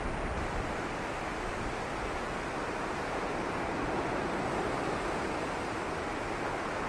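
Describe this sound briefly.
Steady rush of strong wind and breaking lake waves.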